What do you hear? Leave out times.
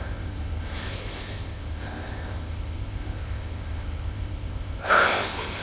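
A man breathing hard with exertion during lunges.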